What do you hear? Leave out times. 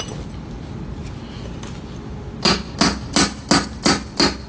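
Hammer striking a mason's chisel held on a concrete paving stone to cut it.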